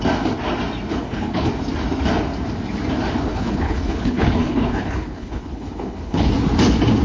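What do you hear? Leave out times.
Bulldozer working: diesel engine rumbling under load while the steel tracks clank and rattle.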